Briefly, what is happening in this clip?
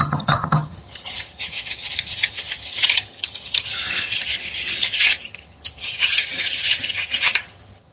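Rubbing and scraping on gel nail extensions, in several stretches.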